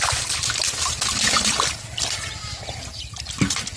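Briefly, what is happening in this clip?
Splashing and slapping in shallow muddy water as a hand-caught catfish thrashes.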